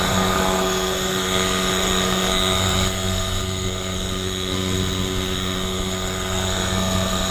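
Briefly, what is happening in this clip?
RC airplane's motor and propeller heard through the plane's onboard camera: a steady buzzing hum throughout.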